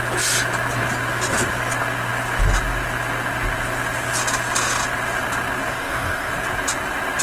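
Sony ICF-2001 shortwave receiver switched on and working, giving a steady hiss with a low hum through its speaker. A soft thump comes about two and a half seconds in, and two faint clicks near the end.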